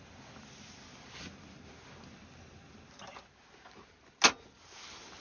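Small peanuts dry-roasting in a frying pan over charcoal embers: a faint, quiet background with a few soft ticks and one sharp click about four seconds in.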